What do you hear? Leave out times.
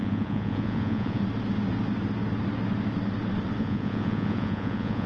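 CAT Challenger tractor's diesel engine running steadily while pulling a scraper pan, a constant low engine drone at an even level.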